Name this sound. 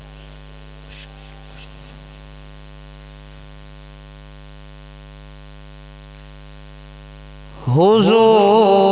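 electrical hum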